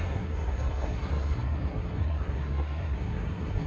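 Steady low outdoor rumble of distant city traffic, with wind on the microphone.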